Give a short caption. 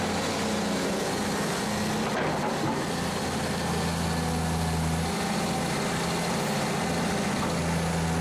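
Hyundai Robex 290LC-3 crawler excavator's diesel engine running steadily as it digs and swings sand. Its pitch dips and rises a little now and then as the load changes.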